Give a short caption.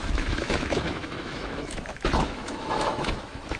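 Mountain bike rolling down a dirt trail: wind rumble on the camera microphone, with tyre noise and the bike rattling over the ground.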